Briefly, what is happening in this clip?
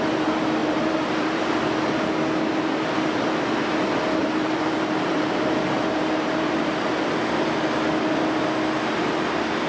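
Lovol 1006TANG six-cylinder gas engine of an 80 kVA biogas generator set running steadily under test, a constant drone with a steady hum through it.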